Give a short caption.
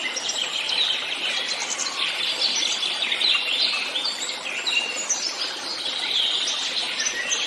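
Many small birds chirping continuously: a dense, overlapping chorus of short high calls over a faint steady hiss.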